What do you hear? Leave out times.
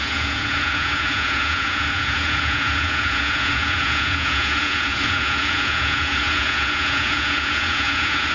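Snowmobile engine and track running at steady cruising speed, a constant whine over a hiss of air and snow.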